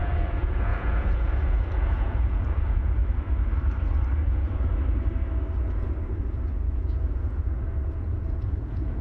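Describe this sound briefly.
Jet engines of a departing Boeing 777 climbing away after takeoff: a deep rumble with a faint steady whine, slowly fading as the airliner recedes.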